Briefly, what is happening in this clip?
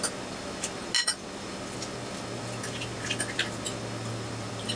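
A metal fork clinking and scraping against a ceramic plate in a few light, sharp taps.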